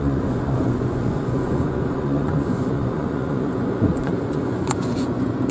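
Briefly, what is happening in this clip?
Steady tyre, road and climate-fan noise inside a Renault Zoe electric car's cabin as it rolls slowly, with no engine sound.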